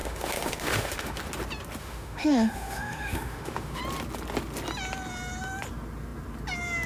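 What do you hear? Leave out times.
Cat meowing several times.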